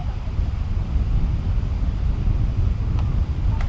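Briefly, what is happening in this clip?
Steady low rumble of wind buffeting the microphone on an open beach, with faint distant voices underneath.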